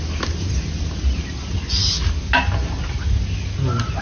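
Chickens clucking, with a rooster beginning a long crow near the end, over a steady low rumble and a few light clicks.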